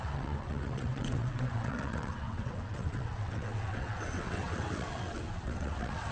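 Steady road traffic noise: cars running past, with a low rumble throughout.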